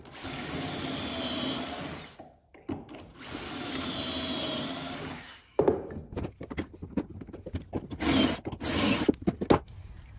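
Cordless drill with a stepped pocket-hole bit boring into a pine board through a portable pocket-hole jig, in two steady runs of about two seconds each. After that come short knocks and clicks as the clamp is released and the board and jig are handled.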